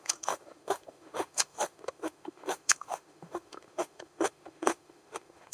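Close-up chewing and biting of fried chicken on the bone: a quick run of wet mouth clicks, smacks and crunches, several a second. Near the end a longer, noisier sound begins.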